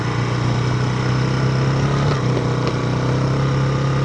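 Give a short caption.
Motor vehicles passing on a nearby road.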